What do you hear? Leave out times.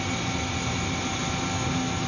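Kitamura Mycenter 2XiF CNC vertical mill running under power: a steady machine hum with a few high steady tones and occasional faint ticks.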